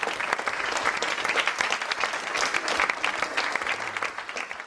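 Audience applauding, a dense steady patter of many hands clapping that fades away near the end.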